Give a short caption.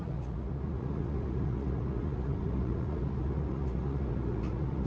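Steady cabin noise of an Embraer E190 airliner in flight, the engine and airflow rumble heard from a passenger seat.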